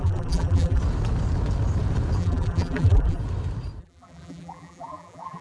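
A car driving on a rough dirt road: a steady, heavy rumble of engine, tyres and wind with small knocks and rattles, which stops abruptly about three and a half seconds in.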